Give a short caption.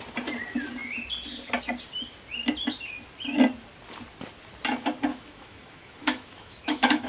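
Irregular light knocks and clinks of metal parts being handled and bolted on: a mower's fuel tank and steel handlebars. Small birds chirp in the background throughout.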